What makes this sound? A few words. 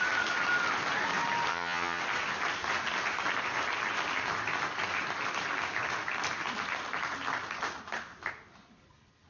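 applause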